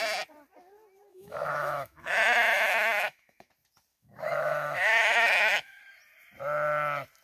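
Sheep and goats bleating: about five calls one after another, several long and quavering, the last one short and steady in pitch.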